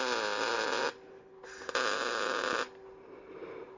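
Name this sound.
arc welder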